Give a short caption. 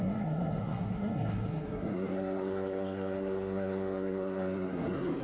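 City bus engine and drivetrain running, heard from inside the bus as it drives.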